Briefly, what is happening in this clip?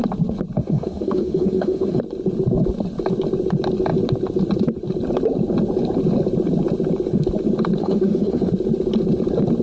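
Underwater sound at the seafloor: a dense crackle of small clicks over bubbling noise.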